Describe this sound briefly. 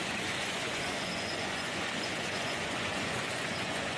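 Steady rushing of a swollen, muddy river in flood, mixed with falling rain: a constant, even hiss of water with no change throughout.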